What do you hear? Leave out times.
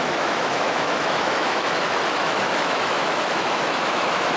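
River water rushing steadily over granite boulders and small rapids.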